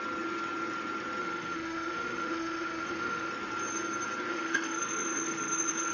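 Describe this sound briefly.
Benchtop mill-drill spindle running with a steady hum.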